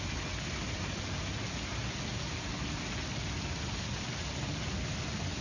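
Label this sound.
fountain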